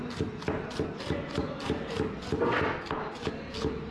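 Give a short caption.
Kitchen knife slicing red onions on a cutting board.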